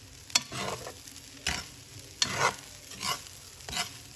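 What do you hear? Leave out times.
Metal spatula and ladle scraping and knocking against a stainless steel frying pan as rice is stir-fried.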